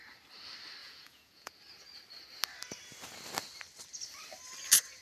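Birds calling in the yard, with scattered sharp clicks and footstep scuffs; the loudest click comes about four and a half seconds in.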